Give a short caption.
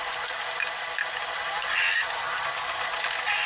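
UV-sheet MDF panels being handled and fitted together.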